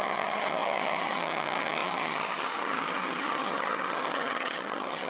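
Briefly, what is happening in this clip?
A pack of 250cc winged micro sprint cars racing on a dirt oval, their small engines buzzing and rising and falling in pitch as they go through the corners.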